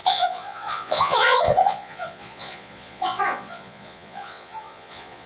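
A young child laughing and squealing in a few short bursts, loudest between about one and one and a half seconds in.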